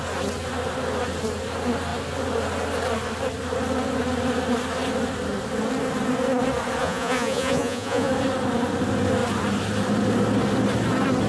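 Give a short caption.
Honeybees buzzing as they fly in and out at the hive entrance: a dense, steady hum, with single bees droning close past now and then.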